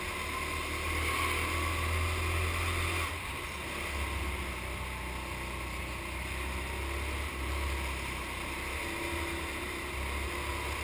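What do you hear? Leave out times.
Racing go-kart running at speed on a lap, its drive note swelling and easing a few times with throttle, with a steady low rumble.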